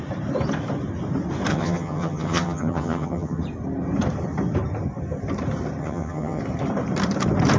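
Bicycle rattling and clicking as it rolls over a rough, rutted dirt road, over a steady low rumble from the tyres on the loose surface.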